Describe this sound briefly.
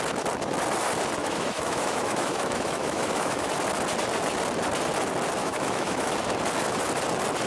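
Passenger train's wheels running fast over the rails and a steel truss bridge: a loud, steady, rapid clatter and rumble with rushing wind, heard from an open carriage door.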